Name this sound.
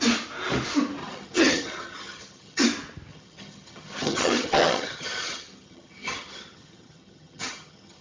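breathing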